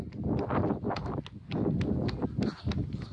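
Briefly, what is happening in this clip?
A boy running hard with a handheld phone.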